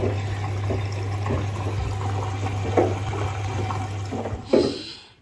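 Washing machine running: a steady low hum under water noise, swelling about every second and a half, then stopping abruptly about four and a half seconds in.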